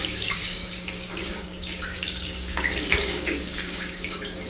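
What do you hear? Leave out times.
Water running from a sink tap and splashing over hands being washed, with irregular small splashes and drips.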